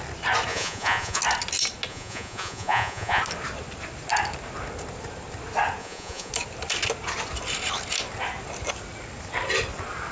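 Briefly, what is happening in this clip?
Clicks and taps of the parts of a disassembled plastic toy M16 being handled and fitted by hand.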